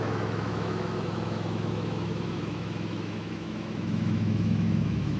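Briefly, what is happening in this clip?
Cub Cadet XT1 riding mower's Kohler V-twin engine running steadily while it mows, fading as it moves away, growing louder as it comes back closer.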